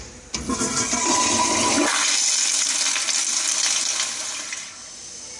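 American Standard Madera toilet flushing under a flushometer valve: a low thump, then a loud rush of water into the bowl from about half a second in. The rush dies down to a quieter steady flow about four and a half seconds in.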